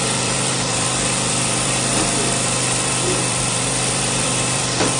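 A steady machine hum with an even hiss over it, and a single short knock about five seconds in.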